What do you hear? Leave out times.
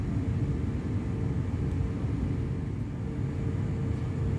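Cabin noise inside an Airbus A350-900 taxiing after landing: the steady low rumble of its Rolls-Royce Trent XWB engines at idle thrust and the roll over the taxiway, with a steady hum running through it.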